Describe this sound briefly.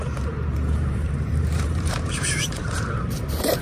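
Footsteps and handling noise on rubble-strewn ground among stacked plastic cement sacks, with a few sharp clicks.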